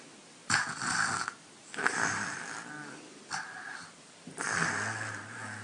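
Sleeping young child snoring through an open mouth: four noisy breaths about a second and a half apart, the last one with a low-pitched snore in it near the end.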